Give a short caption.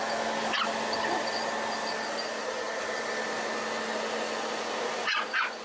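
A small puppy barking and yapping in quick bursts of several sharp barks at a hair dryer, which runs throughout with a steady blowing hum.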